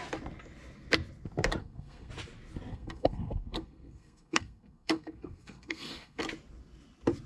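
Irregular sharp clicks and knocks, about a dozen spread unevenly, of hand tools and parts being handled during wiring work on a car's engine bay.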